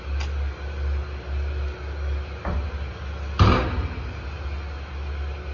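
Low, pulsing rumble of wind buffeting the microphone, with a sharp knock about three and a half seconds in and a fainter knock just before it.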